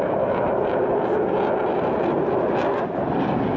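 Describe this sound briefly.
Engine roar of a low-flying air-show airplane passing over the water.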